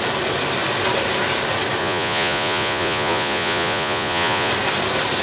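Thin ribeye steak frying in olive oil in a skillet, a steady sizzle with grease spattering.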